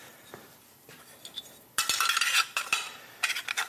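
Bent sheet-metal mounting plate clinking and rattling as it is handled. A quick cluster of metallic clinks comes about halfway through, followed by a few single clicks.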